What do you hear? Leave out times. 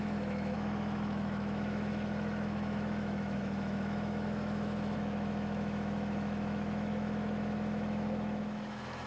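Kubota compact tractor's diesel engine running at raised throttle in a steady drone.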